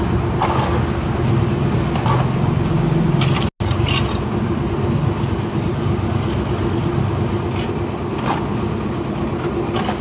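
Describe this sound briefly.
Scattered scraping and a few sharp taps of a steel trowel on mortar and red bricks as a brick wall is laid, over a steady low hum.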